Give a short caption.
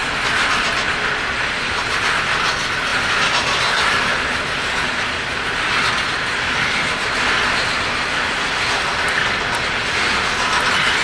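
A long train of loaded coal hopper wagons rolling steadily past: a continuous rumble of wheels on rail, with light wheel clatter.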